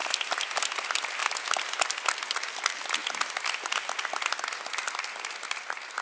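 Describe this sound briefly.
Audience applauding, many hands clapping together.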